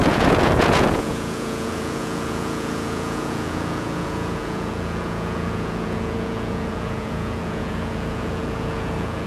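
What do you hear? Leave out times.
Wind rushing hard over the microphone on the bow of a Bayliner 2459 Trophy motorboat running at speed.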